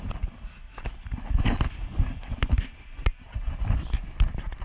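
Handling noise on an action camera: irregular knocks, clicks and scraping rubs against the camera body and microphone as it is held and turned over by hand.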